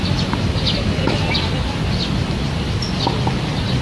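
A tennis racket strikes the ball twice in a rally, two sharp pops about two seconds apart, with birds chirping steadily in the background.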